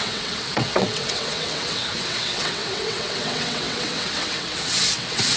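A sharp knock about half a second in, quickly followed by a second lighter one, then three short scraping sounds near the end, over a faint steady high-pitched hum.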